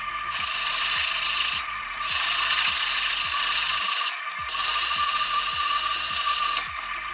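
Manual milling machine's geared spindle running while drilling a hole in a plate: a steady gear whine over a fast low ticking, dipping briefly twice and cutting off near the end.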